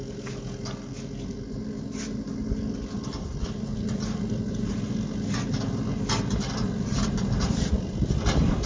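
Zamyad pickup truck's engine running at low speed as it creeps down a rocky dirt track, growing steadily louder as it comes closer, with scattered sharp clicks.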